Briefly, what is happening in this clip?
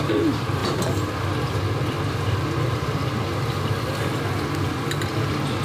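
Steady roar of a high-pressure gas stove burner running full under a small metal pan, with a few light clinks of utensils.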